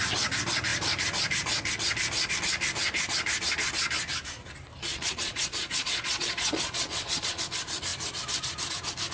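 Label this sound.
angle grinder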